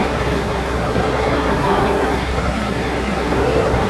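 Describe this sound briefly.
Distant fighter jet's engine rumble, wavering and steady, over a low hum.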